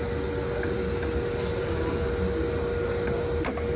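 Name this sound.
machine hum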